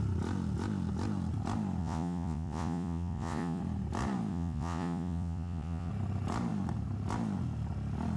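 Honda single-cylinder four-stroke motorcycle engine, bored out to 70 mm and fed by a snowmobile carburettor, being blipped again and again while it warms up: each quick stab of throttle is followed by the revs falling back, through an aftermarket silencer. The blips come about every two-thirds of a second, with one longer pause past the middle.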